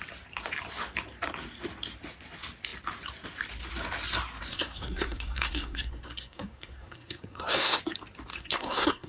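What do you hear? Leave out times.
Close-miked mouth sounds of a person biting and chewing gulai tunjang, beef tendon curry: a run of short, sharp, wet clicks and smacks.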